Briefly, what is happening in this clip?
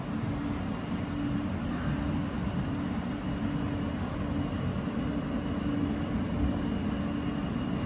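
Interior ride noise of an NYC subway R160A car in motion: a steady low rumble of the wheels on the rails and the running gear.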